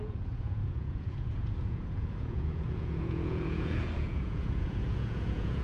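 Street traffic noise: a steady rumble of passing vehicles, with one vehicle swelling up close and passing about three and a half seconds in.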